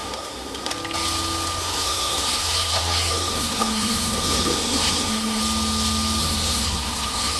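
Vegetables sizzling in oil in a nonstick frying pan as they are stirred with a spatula, with a few light spatula taps. The sizzle gets louder about half a second in.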